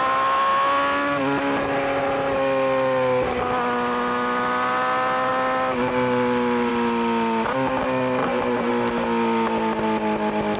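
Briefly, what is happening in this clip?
Yamaha R6 inline-four sport bike with an Akrapovic full exhaust system, ridden hard on a racetrack.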